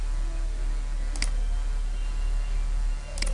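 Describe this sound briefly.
Computer mouse clicking about twenty times at irregular intervals, over a loud, steady electrical hum with a buzz of overtones.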